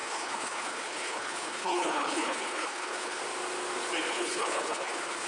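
Steady background hiss with two short vocal sounds, one about one and a half seconds in and another about four seconds in.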